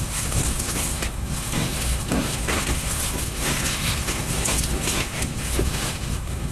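Light rustling and small crackles of artificial pine sprigs and plastic berry picks being handled and fluffed by hand, scattered throughout, over a steady low hum.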